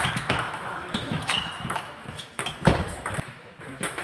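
Celluloid-type table tennis ball clicking sharply off rubber paddles and the table during a rally, the hits coming at an irregular pace.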